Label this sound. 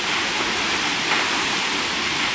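waterfall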